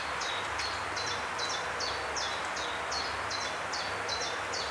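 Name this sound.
great tit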